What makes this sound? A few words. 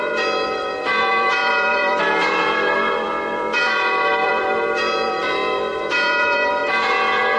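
church bell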